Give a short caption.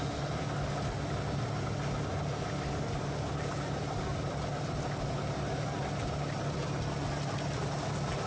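A machine running with a steady low hum, unchanging throughout, with faint voices in the background.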